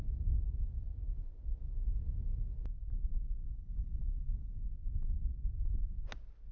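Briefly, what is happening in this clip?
A pitching wedge striking a golf ball off fairway turf.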